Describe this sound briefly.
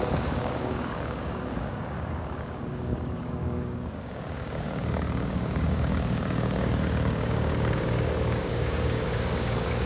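Aventura seaplane's Viking 130 engine and pusher propeller running as the aircraft comes in over the runway and rolls past.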